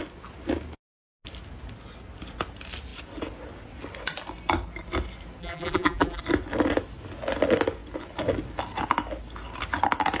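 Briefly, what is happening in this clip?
Hard ice being bitten and crunched by teeth: a fast, irregular run of sharp cracks and crunches as pieces are broken off a frozen cluster of ice balls and chewed.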